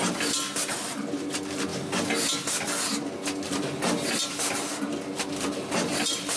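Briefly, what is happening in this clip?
Rotary pouch packing machine running: a steady hum under continuous metallic clatter and clinking from its turntable and grippers.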